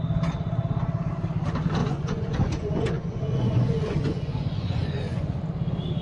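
A vehicle engine running steadily with a fast, even pulse, with street traffic around it.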